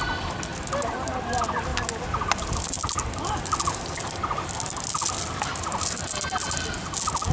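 Nylon cast net being handled on mud: rustling and wet flapping in short bursts a second or two apart, over a background of quick, repeated chattering calls.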